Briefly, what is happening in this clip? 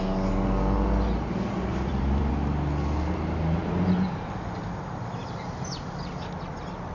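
A motor vehicle driving past.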